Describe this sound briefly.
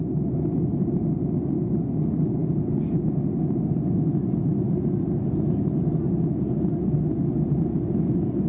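Steady cabin noise of a Boeing 737-800 in flight: a low, even rush of airflow and engine noise heard from inside the passenger cabin.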